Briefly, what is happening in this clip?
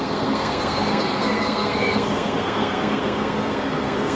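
VIA Rail Siemens Venture passenger train passing close at speed: a steady rush and rumble of wheels on rail.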